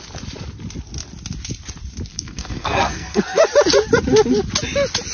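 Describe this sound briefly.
A bunch of dry burning plant being crushed and beaten out against bare rock.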